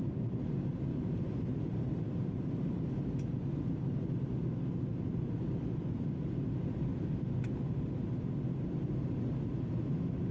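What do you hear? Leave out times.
Steady cabin noise of an Airbus A321-200 in flight on approach: the even low rush of airflow and jet engines heard from a window seat.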